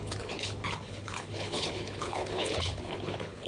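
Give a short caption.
Alaskan Malamute puppy eating raw food from a metal bowl: irregular wet chewing, licking and crunching.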